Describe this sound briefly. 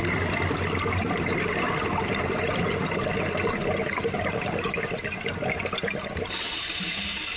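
Scuba diver breathing through a regulator underwater.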